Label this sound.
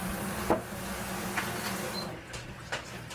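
potato peeling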